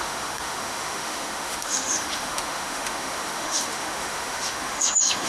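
High, thin chirps of a fledgling common blackbird begging for food: short downward-sliding notes in small groups every second or two, the loudest cluster of three or four near the end as an adult blackbird comes up to it.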